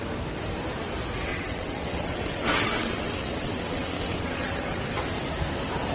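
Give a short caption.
Steady indoor shopping-mall ambience.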